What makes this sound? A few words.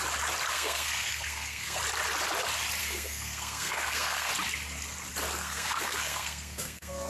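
lake waves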